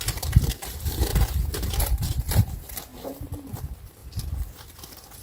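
A herd of goats moving about on stony, snow-dusted ground: irregular light knocks and scuffs of hooves, busiest in the first half.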